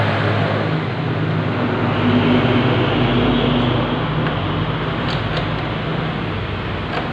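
A motor vehicle engine running steadily, swelling about two to four seconds in and then easing. A few faint metallic clicks come near the end.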